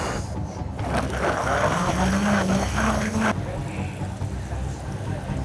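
Water running for about two and a half seconds, as from a kitchen tap, then cut off sharply; a brief hiss comes just before it.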